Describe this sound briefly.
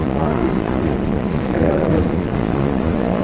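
Steady room noise of a dance hall with a constant low hum and faint voices in the background.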